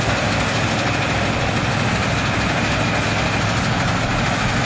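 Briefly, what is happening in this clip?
Combine harvesters running steadily while cutting and threshing wheat: engine hum under the clatter of the threshing machinery.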